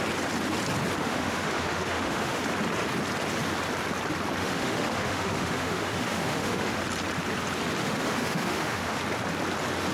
waves of Nida, water on breaker #1
waves of Nida water sounds